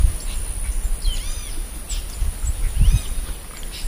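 Small birds chirping in short, arched calls, a few at a time, over a low wind rumble on the microphone and a faint steady high-pitched hum.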